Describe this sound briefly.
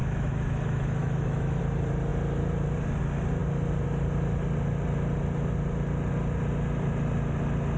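BMW F900XR motorcycle's parallel-twin engine running under way, with wind noise on the microphone.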